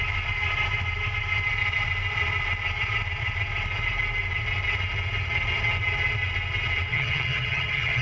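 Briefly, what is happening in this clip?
Wind rushing over the microphone of a bike-mounted camera, with tyre and road noise from a road bicycle descending at speed.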